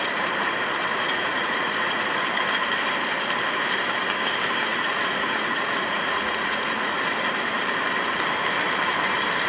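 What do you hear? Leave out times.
Dozens of wire-driven white discs of a kinetic sound sculpture spinning and knocking against a hard floor all at once.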